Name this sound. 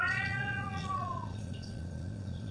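cat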